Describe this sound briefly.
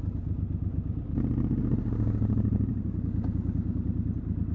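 Triumph Scrambler 1200 XC's parallel-twin engine running under way, heard raw from the rider's position.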